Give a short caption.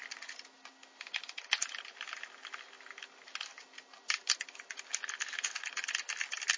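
Irregular clicks, rattles and scraping of hard plastic as a pressure washer's plastic housing shell is pulled and worked loose around its wiring.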